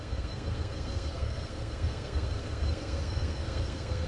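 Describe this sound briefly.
Steady low outdoor rumble, the ambient sound at a street-side crash scene, with a faint thin high whine above it.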